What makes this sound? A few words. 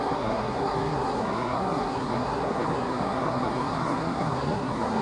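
diesel locomotive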